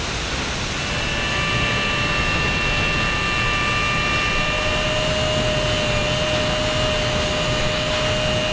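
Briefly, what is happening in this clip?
Car assembly plant floor noise: a steady rush of machinery and air handling.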